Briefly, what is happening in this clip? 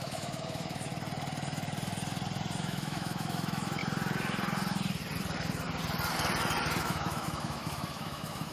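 A motorcycle engine running.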